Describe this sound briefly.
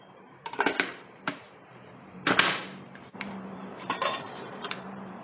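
Stainless steel lids of a thermal cooker pot being put on and lifted off.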